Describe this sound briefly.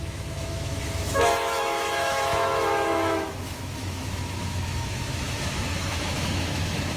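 Freight train led by two GE Dash 9 diesel locomotives.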